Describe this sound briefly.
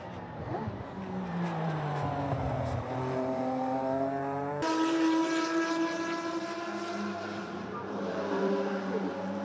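Naturally aspirated Porsche 987 Cayman race car's flat-six running hard on a flying lap, its pitch climbing through the gears and dropping again on each downshift, several times over.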